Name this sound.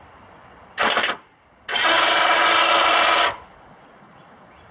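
electric winch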